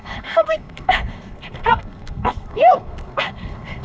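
A girl's short, squeaky, breathy giggles and yelps in a row, ending in a loud drawn-out "ew".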